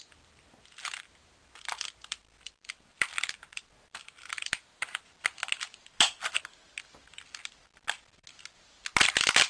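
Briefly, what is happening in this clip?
Plastic toy gun being crushed under heavy work boots: irregular sharp cracks, snaps and crunches of breaking plastic as the boots stamp and grind it apart.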